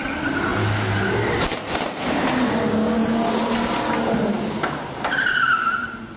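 A Porsche SUV's engine revving while its tyres skid and squeal on wet cobbles, with a few sharp knocks; a loud high squeal comes about five seconds in.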